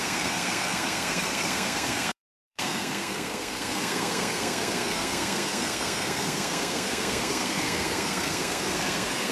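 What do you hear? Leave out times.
Waterfall on a mountain stream, water rushing steadily over rocks.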